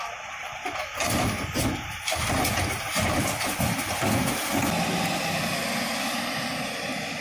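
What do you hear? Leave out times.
Recycling tipped from a wheelie bin into the rear hopper of a Faun Variopress refuse truck.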